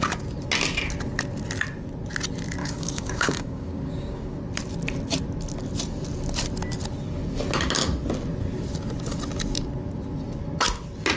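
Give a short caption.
Handfuls of slime being pulled from plastic tubs and pressed onto a heap in a glass bowl: irregular sticky crackles and pops with sharp clicks at uneven intervals.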